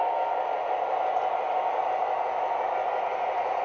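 MTH Premier O-gauge Southern Pacific F-3 diesel model set running steadily along three-rail track, with the Proto-Sound 2.0 diesel engine sound from the locomotive's speaker mixed with wheel and motor noise. The sound holds an even level throughout.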